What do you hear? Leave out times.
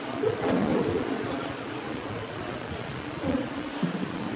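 Handling noise from a microphone on its stand being adjusted: irregular bumps and rustles.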